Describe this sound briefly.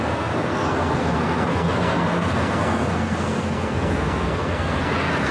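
Road traffic passing.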